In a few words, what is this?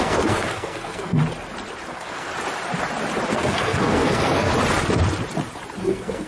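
ocean waves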